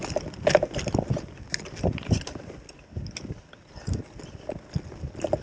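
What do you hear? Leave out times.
Gravel bike rattling and knocking as it rolls over a rough, stony dirt track.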